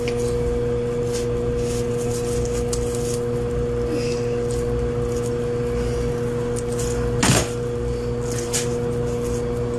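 Hands working raw ground meat for small meatballs, with faint soft clicks and squelches over a steady electrical hum. About seven seconds in comes one sharp ringing clink, against the glass mixing bowl.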